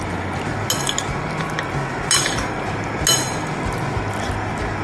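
A spoon clinking three times against a plate while raw chicken pieces are stirred in their marinade, over a faint steady low hum.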